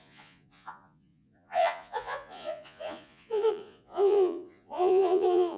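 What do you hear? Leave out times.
A young boy laughing in repeated bursts, his mouth full of biscuit.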